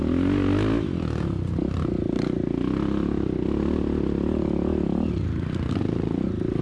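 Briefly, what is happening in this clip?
Dirt bike engines running at low trail speed, the note rising and falling with the throttle.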